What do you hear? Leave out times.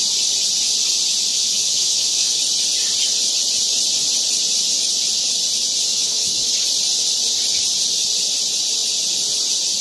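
Steady, dense chorus of insects buzzing.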